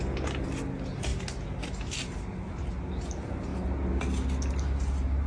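Small hand trowel digging and scraping in garden soil as carrots are harvested: scattered short scrapes and clicks over a steady low rumble.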